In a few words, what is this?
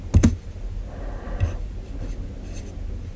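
computer mouse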